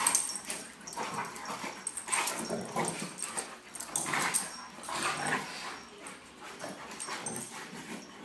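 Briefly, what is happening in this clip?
An 8-month-old Alaskan Malamute and an 11-month-old Golden Retriever wrestling.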